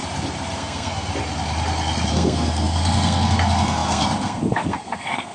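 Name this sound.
dump truck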